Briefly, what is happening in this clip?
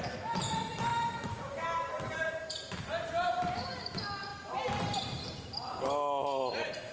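Basketball game in a large gym: a ball bouncing on the hardwood court, shoe squeals and voices echoing through the hall.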